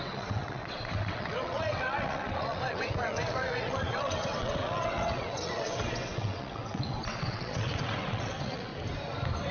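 Basketball bouncing on a hardwood gym floor as it is dribbled, repeated low thumps, with indistinct voices around it.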